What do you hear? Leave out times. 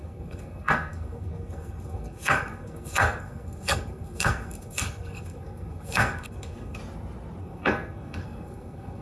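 Kitchen food preparation with utensils on a counter.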